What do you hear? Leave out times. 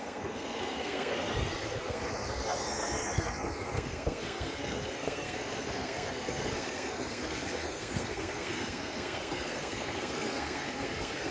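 Steady rushing noise with wind buffeting the microphone throughout.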